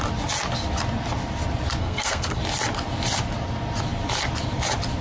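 Paper dollar bills being counted by hand: a series of short, crisp rustles and flicks as the notes are peeled one by one off the stack, at an uneven pace.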